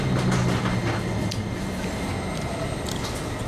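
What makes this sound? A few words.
train motor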